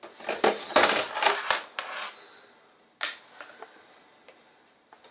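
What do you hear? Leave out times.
Tools handled on a desk.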